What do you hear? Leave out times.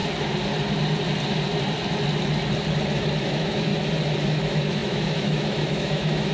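A steady mechanical hum with a hiss, unchanging throughout, like a motor or fan running in the room.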